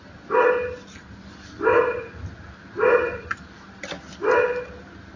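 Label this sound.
dog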